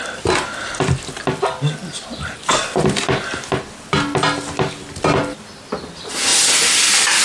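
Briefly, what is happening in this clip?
Food-preparation handling of a raw chicken in a stainless steel roasting tray.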